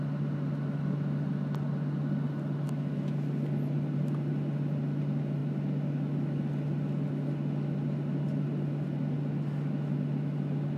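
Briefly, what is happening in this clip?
Boeing 737-800 CFM56-7B engines heard from inside the cabin while taxiing.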